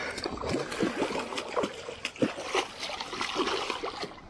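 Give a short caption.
A hooked Atlantic salmon splashing and thrashing at the surface in shallow water by the bank, in repeated irregular bursts with short lulls between them, as it is brought in to be landed.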